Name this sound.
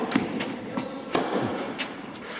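tennis ball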